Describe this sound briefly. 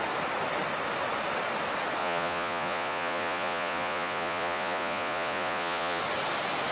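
River water rushing steadily over rocky falls and rapids, a continuous even roar of white water.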